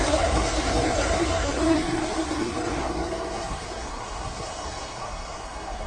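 A train running past and moving away, its noise fading steadily. A steady hum from the train dies away about halfway through, leaving a low rumble.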